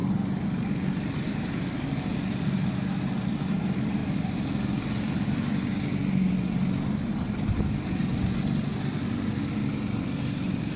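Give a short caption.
Miniature railway train running along the track: the locomotive's small engine hums steadily.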